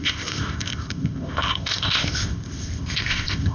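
Small flat-tip screwdriver prying the locking tab of a plastic ignition-coil connector while the connector is worked off the coil: a scatter of faint plastic clicks and scrapes, busiest about one and a half seconds in.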